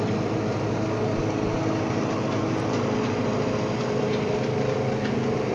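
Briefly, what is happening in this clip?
A small motor running steadily: an even mechanical drone with a few steady tones, unchanging throughout.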